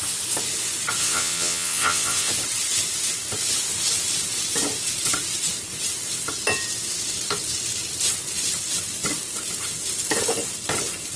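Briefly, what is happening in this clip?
Food frying in a pan with a steady sizzle, stirred with a utensil that clicks and knocks against the pan at irregular moments.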